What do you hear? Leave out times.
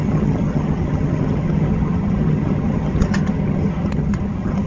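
Wind rushing over a bike-mounted action camera's microphone at race speed, a steady low rumble with road and tyre noise.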